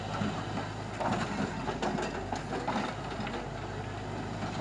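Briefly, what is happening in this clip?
JCB tracked excavator's diesel engine running steadily while its bucket works through riverbed stones and gravel, with several sharp knocks along the way.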